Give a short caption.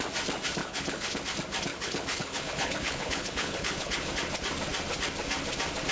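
1924 Chicago Pneumatic 50 hp horizontal diesel engine running steadily, its low rumble overlaid by a fast, even clatter of mechanical knocks.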